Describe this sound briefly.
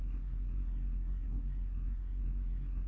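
Motorcycle riding at road speed, heard from a camera mounted on the bike: a steady engine drone under heavy low wind rush on the microphone.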